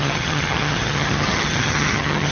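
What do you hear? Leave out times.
Ice hockey play at the goal mouth in an indoor rink: a steady low hum of the arena under the hiss and scrape of skates on ice, with a couple of stick or puck clicks.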